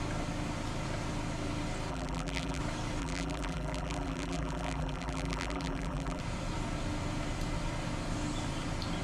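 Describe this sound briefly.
High-pressure drain jetter's engine running steadily at a constant pitch, driving the jetting hose in the sewer line.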